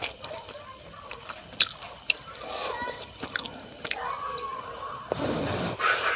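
Close-miked eating sounds: fingers working curry and rice, chewing and biting, with a few sharp mouth clicks, and a louder noisy stretch near the end as food is brought to the mouth.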